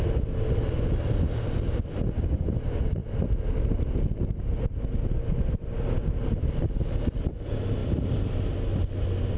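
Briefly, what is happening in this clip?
Touring motorcycle's engine running at a steady cruise with rushing, buffeting wind noise on the microphone.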